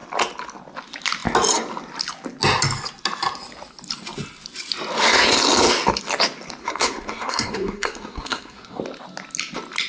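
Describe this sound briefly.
Close-up slurping of thukpa noodle soup.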